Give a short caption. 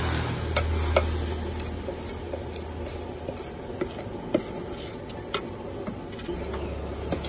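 A metal spoon stirring thick batter in a steel pot, with scattered taps and scrapes against the pot's side, over a steady low background hum.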